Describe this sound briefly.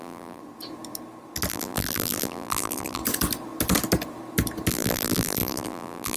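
Typing on a computer keyboard.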